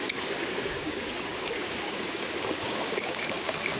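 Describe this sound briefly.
Water rushing steadily down a small ditch.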